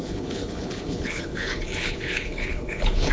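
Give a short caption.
A child scrubbing her teeth with a manual toothbrush.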